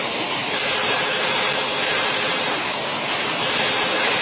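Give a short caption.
Steady rushing of a small, fast-flowing stream: an even, unbroken hiss of water.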